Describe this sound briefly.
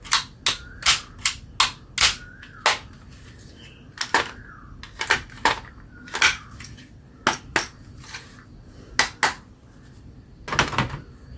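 Hard plastic toy guns clicking and clattering as they are handled.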